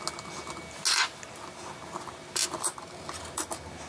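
Short clicks and scrapes of a screwdriver and small metal parts as a Beocord 6000 cassette mechanism is taken apart and its triangular flywheel bracket is lifted off. The loudest is a brief scrape about a second in, with a few smaller clicks around three seconds in.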